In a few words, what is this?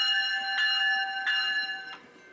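train bell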